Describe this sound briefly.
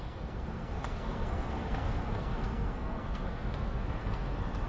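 Steady rushing noise of a bicycle ride, mostly wind buffeting the microphone, heaviest in the low rumble and continuing without a break.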